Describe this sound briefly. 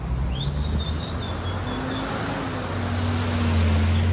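Street traffic, with a vehicle engine passing close.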